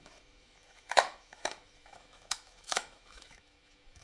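A small cardboard retail box being handled and opened: a few short sharp clicks and scrapes of card, starting about a second in, the first the loudest.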